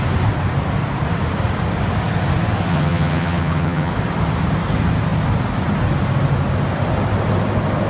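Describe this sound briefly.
Tow truck engine running steadily with a low rumble.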